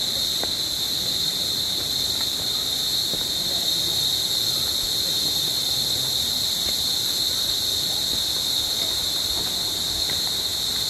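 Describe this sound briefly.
Steady, high-pitched drone of rainforest insects chorusing.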